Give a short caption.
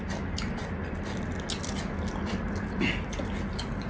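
Close-up chewing and biting of breadcrumb-coated deep-fried chicken and crispy egg, with many small, sharp clicks from the crisp crust. A steady low hum runs underneath.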